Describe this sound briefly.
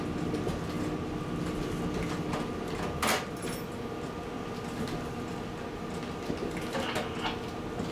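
KiHa 40 series diesel railcar running along the track, heard from inside the driver's cab: a steady engine drone with several even tones, and a few sharp clicks from the wheels on the rails.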